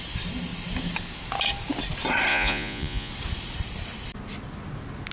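Steady spraying hiss with a few faint knocks, which cuts off suddenly about three and a half seconds in.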